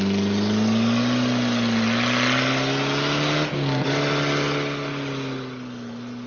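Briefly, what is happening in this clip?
An old estate car's engine running as the car pulls away and drives off, its note wavering a little in pitch.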